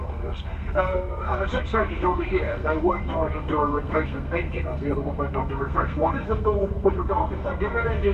Silverstone Circuit, Towcester, UK - british motor cycle grand prix 2019 ... moto two ... q1 ...
british motor cycle grand prix 2019 ... moto two qualifying one ... and commentary ... copse corner ... lavalier mics clipped to sandwich box ...
England, UK, August 2019